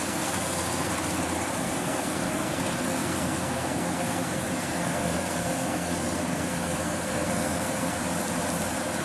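Kubota rice combine harvesters running steadily under load as they cut and thresh rice: a loud, even engine-and-machinery drone.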